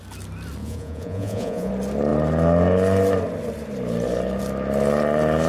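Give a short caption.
A motor vehicle's engine accelerating as it comes closer.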